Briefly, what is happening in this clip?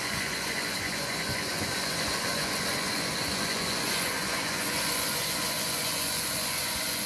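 Sawmill saw running steadily: a constant mechanical hum with a strong, even hiss over it.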